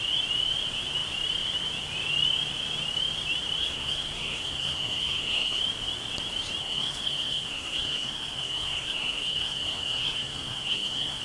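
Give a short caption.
Dense insect chorus: many overlapping high chirps blending into one continuous shrill trill, with a faint low rumble underneath.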